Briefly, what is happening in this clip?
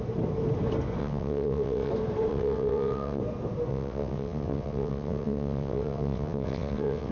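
Train running gear rumbling steadily, heard from inside a passenger car of a moving train.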